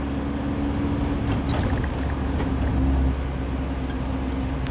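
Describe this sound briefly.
Mazda Roadster driving, with a steady engine drone and road rumble.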